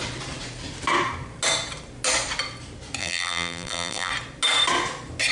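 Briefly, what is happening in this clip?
A metal spoon scraping and clinking against a glass mixing bowl as a soft cheese filling is scooped out, in irregular clinks with a bright ring.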